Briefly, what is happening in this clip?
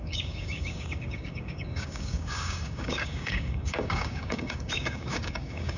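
Scattered sharp clicks and knocks of hard plastic roof-rack crossbar feet being handled against the roof rail.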